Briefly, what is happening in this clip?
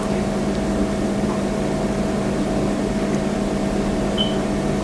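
A steady low machine hum with a faint drone, even and unchanging throughout.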